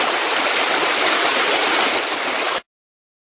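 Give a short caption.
Running water of a stream, a steady even rushing.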